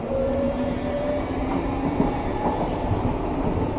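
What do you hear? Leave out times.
Interior ride sound of a Berlin U-Bahn type H train car.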